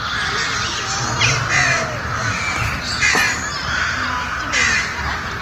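Crows cawing several times over a steady background chorus of smaller birds chirping.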